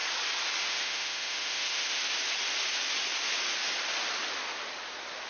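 Waterfall: a steady rush of falling water that swells louder in the middle and eases a little toward the end.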